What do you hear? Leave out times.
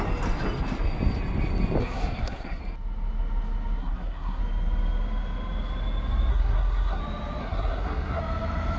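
Class 66 diesel freight locomotives running past with wagons: a steady low engine and wheel rumble, broken by short sharp clatters and wheel squeals in the first part.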